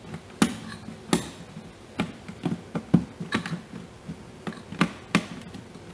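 A string of sharp, irregular clicks and taps from a screwdriver and screw working against the plastic windshield cowl as a cowl screw is started.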